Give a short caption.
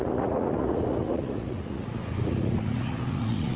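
Motorbike riding through town traffic.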